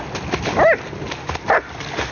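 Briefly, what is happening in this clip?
A dog splashing and thrashing in water.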